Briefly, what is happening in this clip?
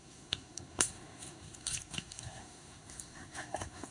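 Heavy kitchen knife slicing a sea bass fillet away from the rib bones and spine: faint, irregular clicks and scrapes as the blade passes over the bones.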